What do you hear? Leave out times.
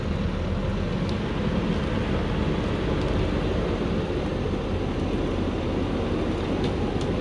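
A heavily loaded truck's diesel engine runs steadily as the truck crawls along a rough dirt track.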